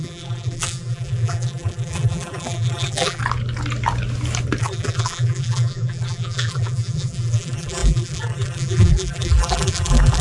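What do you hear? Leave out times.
Boxer dog sniffing at and chewing pretzels.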